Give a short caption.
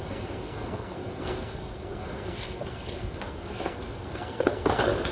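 Newark AirTrain monorail car running.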